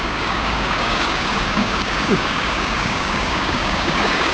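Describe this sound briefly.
Steady rush of flowing creek water.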